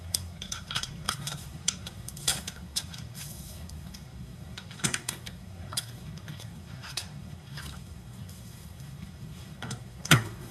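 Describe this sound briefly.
Small metal clicks and clinks, scattered irregularly, as nuts, bolts and washers are handled and fitted by hand onto a motorized-bicycle rear sprocket and its hub mount.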